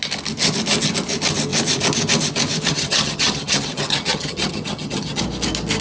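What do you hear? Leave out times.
Hand abrading on the axe.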